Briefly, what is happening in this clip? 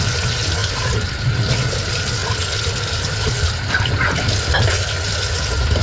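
Kitchen tap running into a stainless steel sink as dishes are washed by hand with a sponge. A few sharp clinks of dishes knocking against the sink and each other.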